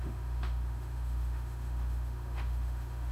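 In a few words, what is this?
electrical hum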